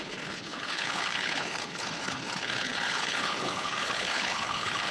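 Many press cameras' shutters clicking rapidly and continuously, a dense overlapping clatter throughout.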